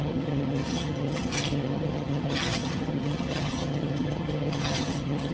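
Several short rustles of dry homemade bread crumbs scraping in a plastic tub as onion rings are pressed and turned in them by hand, over the steady hum of a running air fryer.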